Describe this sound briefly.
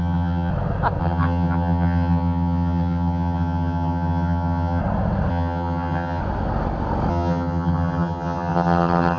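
Class 31 diesel locomotive's English Electric V12 engine working hard (thrash), growing louder as it approaches.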